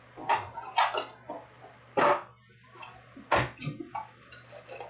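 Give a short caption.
Topps Chrome trading card packs and their cardboard box being handled.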